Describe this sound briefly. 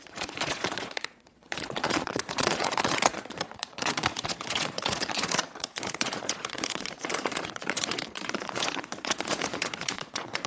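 Snack bag of Oishi Potato Fries crinkling and rustling as it is squeezed and turned in the hands, with a few short pauses.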